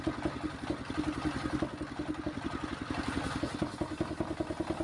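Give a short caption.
Engine-driven circular sawmill blade cutting through a mahogany log, over the fast, even pulsing of the belt-drive engine that powers it.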